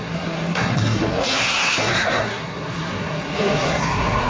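Yama Seiki AV-1060 CNC vertical machining center humming steadily with its power on. There is a thump about a second in and a short hissing whoosh just after. Near the end a whine rises and then holds steady as the direct-drive spindle spins up.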